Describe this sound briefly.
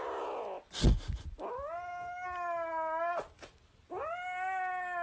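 Kitten yowling in three long, drawn-out cries, the first falling in pitch and the later two held steady.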